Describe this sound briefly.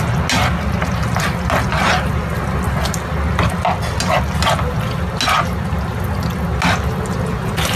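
Slotted spatula knocking and scraping against a nonstick frying pan as chicken pieces in a soy-sauce glaze are stir-fried, over the sizzle of the simmering sauce.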